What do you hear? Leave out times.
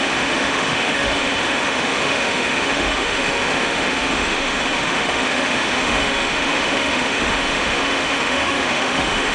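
Citizen A32VII Swiss-type CNC lathe machining a metal part under flood cutting oil: a steady machine whine over constant hiss.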